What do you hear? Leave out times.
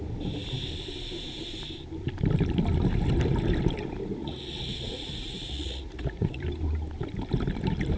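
Scuba diver breathing through a regulator underwater.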